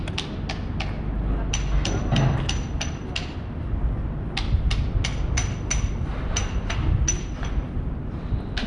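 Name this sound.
tapping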